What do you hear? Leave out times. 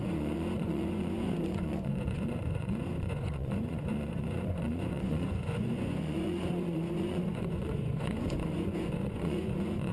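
Truck engine revving up and falling off again and again as it is driven hard through a dirt course, with a few sharp knocks.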